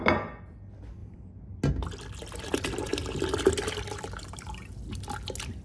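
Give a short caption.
Canned vegetables and their liquid poured from glass jars into a large enamel stock pot, splashing.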